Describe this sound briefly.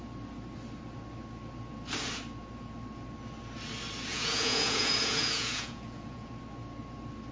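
Cordless drill being handled and run: a series of clicks and several short spurts of the motor while a 1/2-inch bit is fitted in the chuck.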